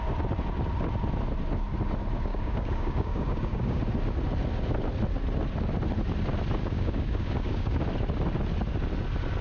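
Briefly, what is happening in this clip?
A Lotus Evora at track speed, heard from inside the cabin: steady engine, tyre and wind noise with a heavy low rumble, as the car goes from about 65 to over 100 mph.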